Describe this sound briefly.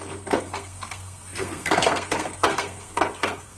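Scattered knocks and clicks.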